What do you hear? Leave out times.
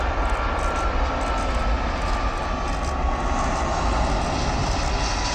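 Jet airliner landing.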